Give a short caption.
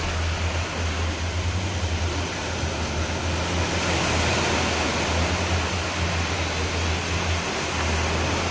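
Small waves washing up a sandy beach: a steady wash of surf that swells and eases slowly, over a constant low hum.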